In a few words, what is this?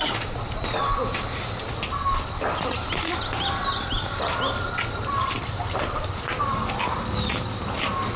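birds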